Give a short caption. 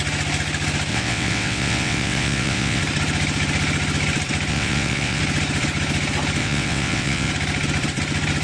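Band sawmill running as its blade cuts lengthwise through a black teak log.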